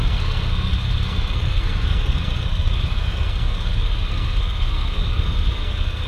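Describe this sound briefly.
2008 Yamaha Roadliner (XV1900) air-cooled V-twin running steadily at highway cruising speed, with a steady rush of wind and road noise over it.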